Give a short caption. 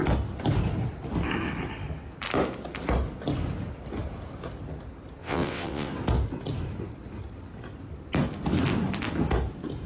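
Aerial firework shells bursting in a display.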